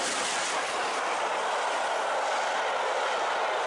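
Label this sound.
steam train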